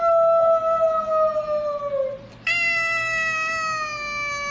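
Silver tabby cat giving two long, drawn-out meows, each sliding slowly down in pitch. The first trails off about two seconds in, and the second starts a moment later and is held to the end.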